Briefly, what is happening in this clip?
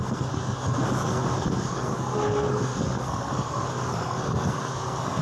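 A passenger train running at speed, heard from a coach: steady rolling and wind noise with irregular clacks of the wheels over the rails.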